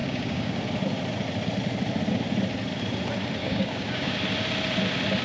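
Several motorcycle engines idling and running together in a steady mix, growing a little louder about four seconds in.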